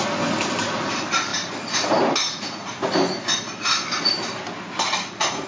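Chef's knife chopping through raw abalone onto a plastic cutting board: a run of sharp knocks, about two a second, beginning about one and a half seconds in, over a steady kitchen hiss.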